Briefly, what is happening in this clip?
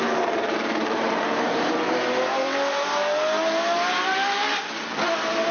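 Historic Formula 1 cars' racing engines at high revs as cars pass one after another. Each engine climbs in pitch and drops back at every upshift, with several engines overlapping at times.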